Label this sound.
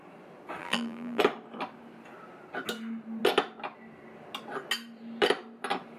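spanner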